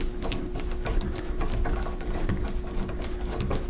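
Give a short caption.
Sheet metal screw being turned by hand through a slide-hammer cap into a padlock core: a run of small, irregular metallic clicks and scrapes, over a steady low hum.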